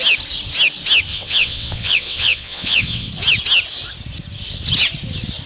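A small bird chirping over and over, short high chirps that each drop in pitch, about two a second at an uneven pace.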